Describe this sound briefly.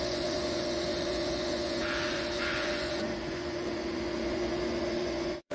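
Hankook PROTEC-9NC CNC lathe running, a steady machine hum with two held tones.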